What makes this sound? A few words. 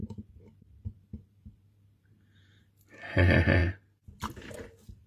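breath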